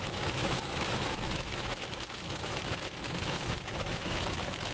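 Heavy cloudburst rain beating steadily on a car's roof and windscreen, heard from inside the moving car.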